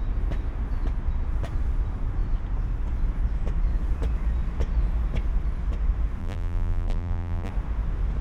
Vallée de la Pétrusse, Luxemburg - climbing up the stairs
climbing up the steep stairs to the upper Luxembourg, from the bottom of Vallée de la Pétrusse. An aircraft is flying over, creating heavy drones in the narrow valley.
(Olympus LS5, Primo EM172)